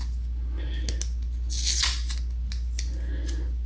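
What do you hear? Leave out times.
Hard plastic card holders clicking and sliding against each other as stacks of cards are handled and set down on a table.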